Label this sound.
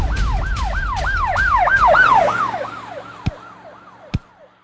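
ambulance siren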